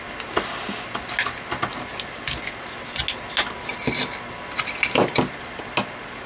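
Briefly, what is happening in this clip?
Irregular sharp clicks and light rattles of two batteries being pushed into the spring contacts of a plastic battery holder on a circuit board, with the board handled.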